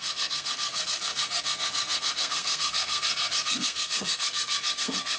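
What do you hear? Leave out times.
Hand file rasping in quick, even back-and-forth strokes on a solid cast iron cylinder block held in a vise, rounding it to a casting-like profile.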